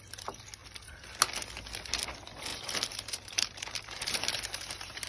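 Clear plastic fish bag crinkling as it is handled and opened to let the rudd out. It gives irregular crackles that begin about one and a half seconds in and come thick and fast through the middle.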